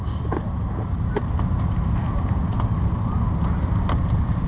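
Steady low outdoor rumble with a few faint clicks; it cuts off suddenly near the end.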